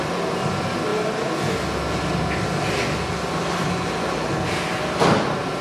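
Steady mechanical hum and rumble of machinery, deepening about one and a half seconds in, with a single sharp knock about four and a half seconds in.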